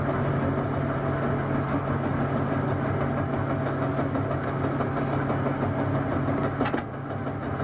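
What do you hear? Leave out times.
Interior running sound of a JR 201 series electric train, heard inside a motor car: a steady rumble of wheels on rail with a constant motor hum.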